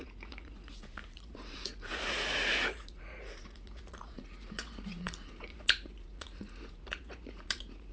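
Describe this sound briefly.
Close-up chewing of a tough microwaved dough snack pocket by a toothless mouth, gumming the food with many small wet clicks and smacks.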